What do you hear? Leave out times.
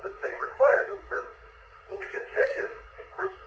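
A net control operator's voice received over the AnyTone 578 two-way radio: thin, narrowband speech from the radio's speaker, coming in phrases with short pauses.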